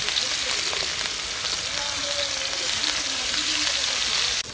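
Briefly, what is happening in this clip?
Food frying in hot oil in a steel kadai: a loud, steady sizzle, stirred with a spatula.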